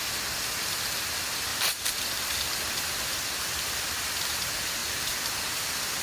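Garden hose spraying water over a tornado probe, a steady rain-like hiss, to test the probe against rain. It cuts out for an instant just after the start, with a short louder spurt about one and a half seconds in.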